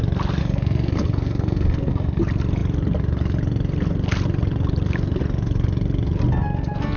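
A small boat's engine running steadily at an even pace, a constant low drone with no change in speed.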